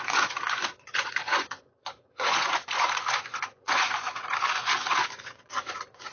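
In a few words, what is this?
plastic packaging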